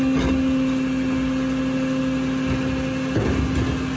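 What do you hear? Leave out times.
Mack LR garbage truck engine running at raised speed while the Leach Alpha III rear-loader packer works.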